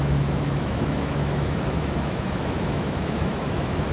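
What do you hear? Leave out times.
Whitewater rapids of a river rushing and churning over rocks: a steady, dense rush of water with no break.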